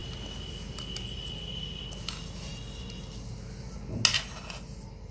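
Steel spoon scraping and knocking against an aluminium pan and plastic tea strainer while soft oily herb paste is scooped out for straining, with one sharp clink a little past halfway and a fainter knock near the end. A faint steady high-pitched tone runs through the first half.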